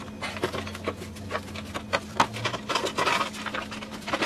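Sheet-metal exhaust manifold heat shield on a Chevrolet Cruze 1.8L being worked loose and lifted off by hand: a run of light scrapes, taps and clicks as the shield rubs and knocks against the manifold.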